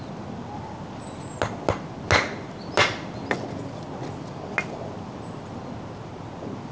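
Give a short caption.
Hazel firewood being broken up: about a dozen sharp wooden cracks and knocks at irregular intervals, in two clusters with a quiet gap between them.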